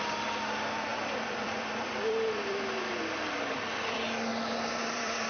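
Small electric food chopper running steadily, its blades grinding chillies, shallots and garlic into a spice paste.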